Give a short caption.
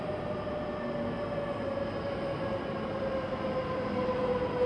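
E3 series Shinkansen coupled to an E2 series set, arriving slowly: its electric drive gives a whine of several tones that falls steadily in pitch as the train slows. The whine grows steadily louder as the train comes closer.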